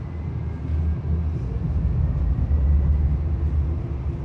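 Steady low rumble inside a moving light-rail train car, with a faint high whine slowly rising in pitch.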